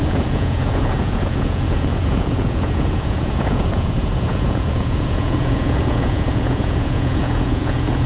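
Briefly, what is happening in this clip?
BMW R 1200 GS boxer-twin engine running steadily at cruising speed while the motorcycle is ridden, mixed with a steady rush of wind and road noise.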